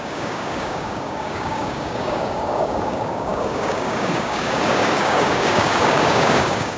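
Ocean surf washing in, a steady rush that swells to its loudest near the end and then falls away.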